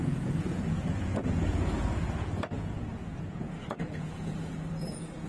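Large fish-cutting knife chopping Spanish mackerel on a wooden block: three sharp knocks about a second and a quarter apart, over a steady low background rumble.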